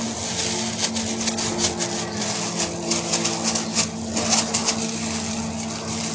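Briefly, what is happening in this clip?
A plastic spoon and a plastic-gloved hand pressing and scraping soft biscuit dough against a steel bowl.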